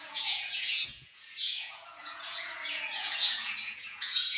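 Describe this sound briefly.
Cockatiels calling over and over in shrill, high-pitched calls.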